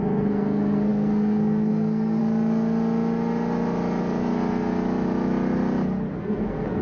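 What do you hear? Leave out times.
2021 Camaro 1LE engine through an AWE Track Edition exhaust, heard from inside the cabin, pulling under throttle with a steady tone that climbs gently in pitch.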